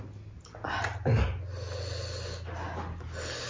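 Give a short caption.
Close-up eating sounds: a person chewing and breathing heavily, with a few light clicks.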